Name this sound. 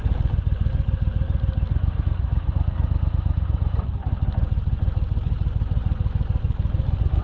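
boat motor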